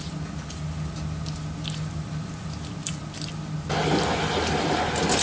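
Soft wet dabs and strokes of a silicone basting brush spreading barbecue sauce over pork ribs, with faint small clicks over a low steady hum. About three and a half seconds in, a louder steady rushing noise comes in and stays.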